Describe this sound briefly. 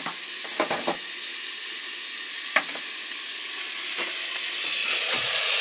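Goat meat sizzling in cooking oil in a metal pot as the stewing water boils away, stirred with a wooden spoon that scrapes and clicks against the pot.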